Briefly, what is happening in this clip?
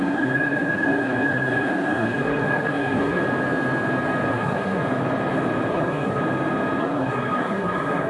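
Squirrel AS350B helicopter's turboshaft engine and rotor running steadily: a constant high whine over an even rushing noise.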